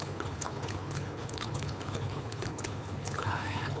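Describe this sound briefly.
Close-miked inaudible whispering with many wet mouth clicks and lip smacks, irregular and continuous, over a steady low hum.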